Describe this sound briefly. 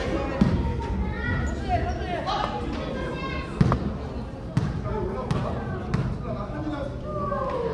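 A basketball bouncing on an indoor court floor a handful of times at uneven intervals, among the voices of players and spectators calling out in the hall.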